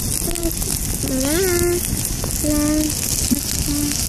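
Wood fire crackling under meat grilling over embers: a steady sizzling hiss with frequent small pops. A few faint voices call out in the background.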